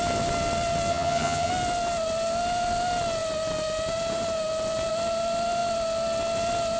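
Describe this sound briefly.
FPV quadcopter's motors running in flight: a steady buzzing whine whose pitch wavers slightly with the throttle, over a hiss.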